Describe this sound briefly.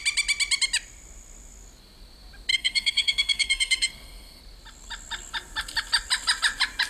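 Pileated woodpecker calling: two quick bursts of rapid, evenly repeated notes.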